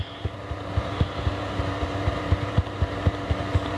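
A steady low mechanical hum with a faint held tone, broken by scattered faint low knocks.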